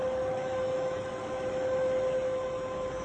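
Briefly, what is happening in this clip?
Lanson GT-LS3300S 3300-ton plastic injection molding machine running: a steady machine hum with a held whining tone over a noisy background.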